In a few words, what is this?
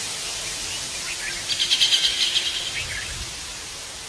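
birds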